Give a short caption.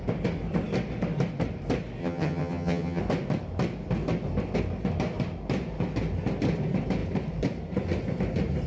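Percussion of a street dance group: drums and clattering hand percussion keeping a fast, steady beat of dense clicks and thuds.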